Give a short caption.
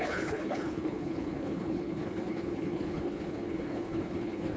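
Boeing 737-800 jet engines running at low taxi thrust: a steady drone with a held low tone, and a few brief clicks.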